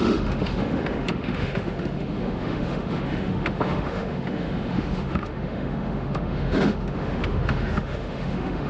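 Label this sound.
ladder climbing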